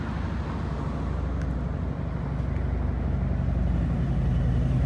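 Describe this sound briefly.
Cars driving past on a street.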